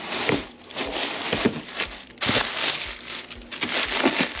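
Packing material crinkling and crumpling in irregular rustling bursts as it is pulled out of a tightly packed shipping box.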